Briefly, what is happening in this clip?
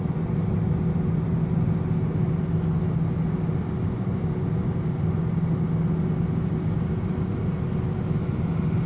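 Cabin noise of a jet airliner on final approach: a steady engine drone with a held tone.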